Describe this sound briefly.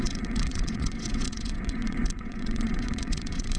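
Steady rumble of riding a bicycle: wind buffeting the camera's microphone and tyre noise on the road, with car traffic around.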